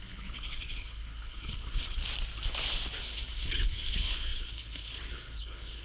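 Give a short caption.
Sheep bleating in a pen, mixed with the rustling, knocks and clicks of a handheld camera being carried and handled.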